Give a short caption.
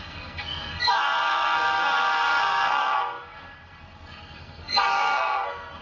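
Escanaba and Lake Superior EMD SD40-2 locomotive's air horn sounding the grade-crossing signal.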